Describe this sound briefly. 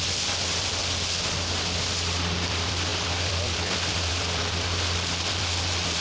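Boat motor running steadily, a constant low hum under a hiss of wind and sea.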